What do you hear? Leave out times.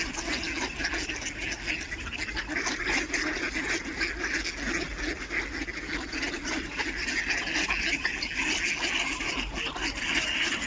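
A large flock of mallards quacking all at once in a dense, unbroken chorus of overlapping calls.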